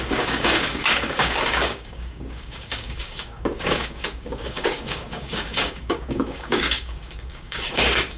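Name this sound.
plastic wrap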